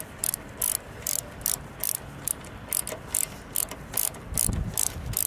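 A screwdriver scraping a worn gasket off a lawn mower carburetor's mating surface, in short, quick strokes about two to three a second. A low bump about four and a half seconds in.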